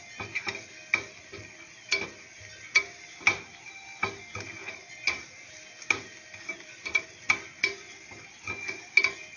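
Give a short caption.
Onion and garlic sizzling in hot oil in a stainless steel pan.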